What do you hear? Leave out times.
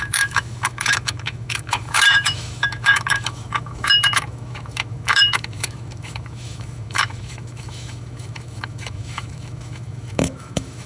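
Small metal tools and parts clinking and rattling against each other.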